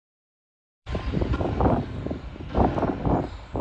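Silence, then about a second in, outdoor background noise begins abruptly: a steady low rumble with uneven swells, like traffic and wind on a handheld microphone.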